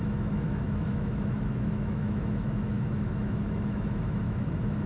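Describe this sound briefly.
Steady cabin noise inside an Airbus A220 on approach: the constant drone of its Pratt & Whitney PW1500G geared turbofans and the airflow past the fuselage, with a steady low hum and fainter higher tones that do not change.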